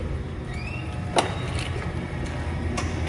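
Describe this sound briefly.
Footsteps and scattered clicks and knocks as a person carrying a tripod passes through a doorway.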